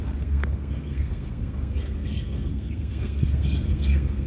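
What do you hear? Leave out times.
Birds chirping in many short, scattered calls over a steady low rumble.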